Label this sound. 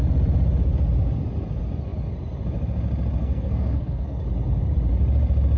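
vehicle engine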